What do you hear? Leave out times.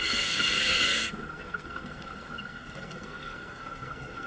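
Scuba diver breathing through a regulator underwater.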